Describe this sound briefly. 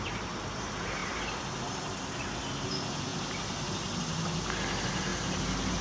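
Steady outdoor drone of summer insects, an even dense buzz.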